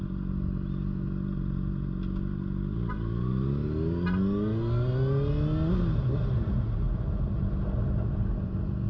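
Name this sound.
motorcycle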